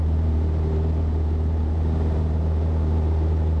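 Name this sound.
aircraft engine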